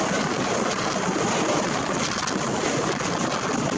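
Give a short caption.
Steady rush of wind and wheels running on the rails, heard at the open window of a moving passenger train.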